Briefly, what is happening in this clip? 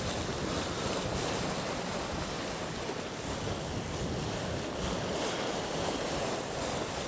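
Steady rush of wind and water aboard a sailing yacht under sail at speed, the sea running along the hull, with wind noise on the microphone.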